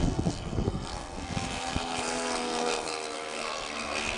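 Radio-controlled model airplane in flight, its motor and propeller giving a steady whine that drifts slightly down in pitch. Low buffeting on the microphone in the first second.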